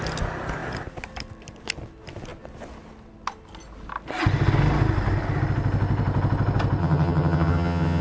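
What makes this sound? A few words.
motorcycle engine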